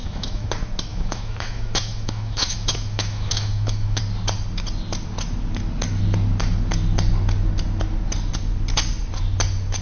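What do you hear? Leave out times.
Unpacking noise: polystyrene foam packing blocks scraping and squeaking against a cardboard box, with many small clicks and knocks.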